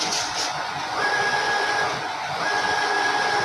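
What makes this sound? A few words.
stepper motor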